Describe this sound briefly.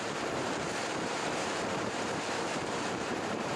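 Motorcycle engine held at a steady 3500 rpm, one even set of engine tones.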